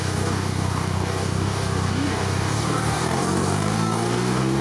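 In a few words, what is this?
truck engine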